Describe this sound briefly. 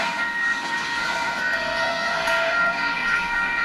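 Freight train cars rolling past: a steady wheel-on-rail rumble with several steady high-pitched tones running through it.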